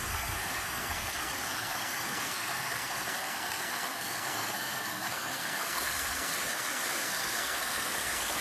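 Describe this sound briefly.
Mountain stream cascading over granite rock ledges into a pool: a steady rush of falling and splashing water.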